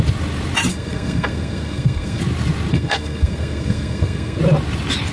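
Steady low hum with a few light clicks and taps from a paintbrush and hand working on a sketchbook page; the sharpest click comes about three seconds in.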